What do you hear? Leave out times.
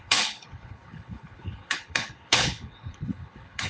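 Sharp metallic knocks on a spanner, about eight strikes in groups of two or three, driving a nut tight on an industrial sewing machine head.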